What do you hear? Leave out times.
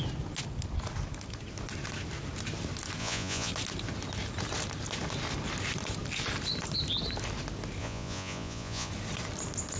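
Knife working a red onion held in the hand: dry papery skin crackling and the blade giving short sharp clicks as it peels and cuts. A few brief bird chirps sound over it.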